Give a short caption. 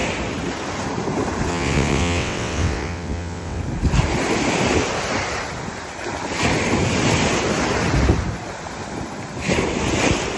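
Small surf breaking and washing up the beach.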